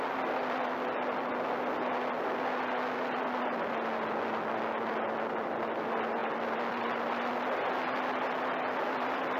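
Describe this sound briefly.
Radio-controlled model airplane's motor and propeller heard from the onboard camera.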